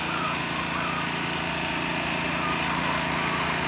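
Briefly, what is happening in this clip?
Small engine running steadily with an even hum. A few short hen calls come through over it.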